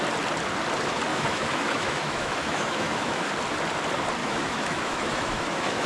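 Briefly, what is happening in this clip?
River water running over boulders: a steady, even rush with no pauses.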